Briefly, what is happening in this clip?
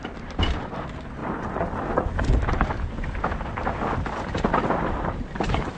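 Mountain bike descending a dirt trail.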